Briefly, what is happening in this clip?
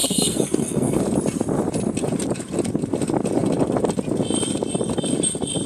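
Wind rushing over the microphone with road noise while riding a motorcycle, a steady loud rush.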